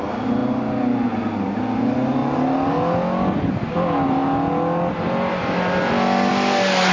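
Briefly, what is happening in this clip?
A Cosworth Vega's twin-cam four-cylinder engine revs hard through an autocross slalom, its pitch rising and falling with the throttle.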